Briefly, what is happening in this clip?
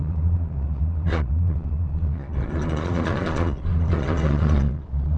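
Forklift engine running steadily with a low rumble as it works slowly toward the flatbed, with scattered knocks and clanks.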